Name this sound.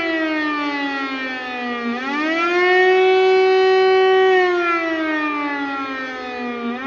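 siren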